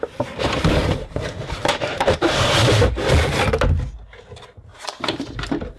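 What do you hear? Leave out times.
Cardboard packaging being handled: the printed toy box and an inner corrugated cardboard box sliding, rubbing and scraping against each other, with knocks.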